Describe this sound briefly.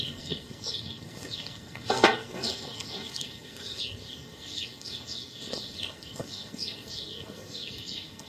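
Many small birds chirping continuously in quick, high, overlapping chirps.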